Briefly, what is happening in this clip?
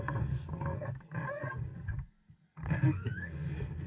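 SeaStar hydraulic steering helm being turned by hand while its fluid is topped off from a reservoir: the helm pump whirs and whines, the pitch rising and falling as the wheel speeds up and slows.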